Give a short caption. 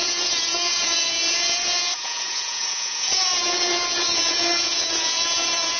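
Light clicks and scratches of a plastic basin being handled and turned against a marker.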